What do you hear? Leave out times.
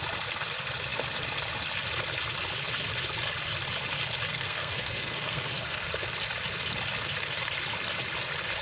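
Steady trickling of water running through a flooded rice paddy.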